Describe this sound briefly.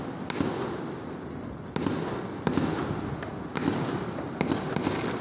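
Aerial fireworks.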